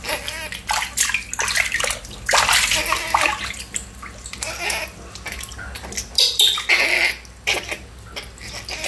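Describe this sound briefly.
Water splashing and sloshing in a basin as a newborn monkey is washed by hand, in irregular bursts of splashes.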